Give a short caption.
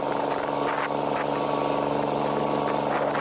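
Straight-piped Cummins diesel of a Kenworth C500 winch tractor running steadily as the truck drives.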